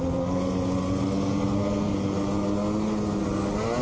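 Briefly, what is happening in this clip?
Two-stroke snowmobile engine running under way, a steady drone whose pitch rises and falls with the throttle.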